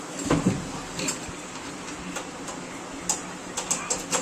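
Light handling noises as a power plug is pushed into a socket: a knock about half a second in, then scattered small clicks, over a faint steady hum.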